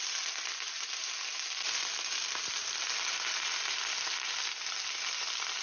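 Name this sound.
blender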